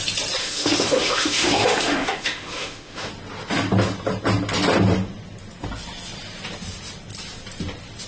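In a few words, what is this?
kitchen tap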